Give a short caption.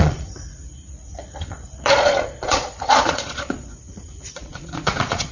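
Crickets chirring steadily.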